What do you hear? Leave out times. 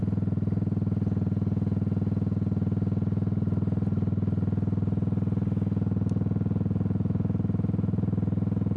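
Buell Blast 500 motorcycle's single-cylinder engine running steadily while riding at low speed.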